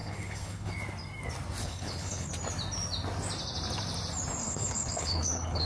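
Small songbirds chirping with quick, high-pitched notes that grow busier from about two seconds in, including a fast trill, over a steady low hum.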